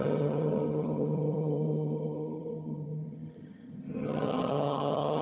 mens choir rehearsal in Church
mens choir rehearsal in saint Katarina Church
City of Zagreb, Croatia, 11 June 2010, ~20:00